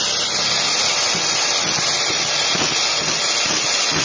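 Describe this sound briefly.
Grinder spinning an old tile cutting disc against bandsaw blade teeth to sharpen them: a loud, steady hiss with a rapid, uneven patter of contacts underneath.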